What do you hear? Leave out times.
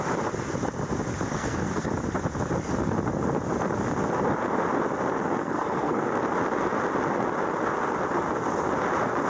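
Loud, steady rushing noise of wind and water aboard a sailboat under way, with no distinct tones or knocks.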